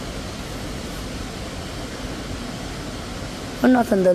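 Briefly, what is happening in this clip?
Steady air-conditioning hum in a large showroom.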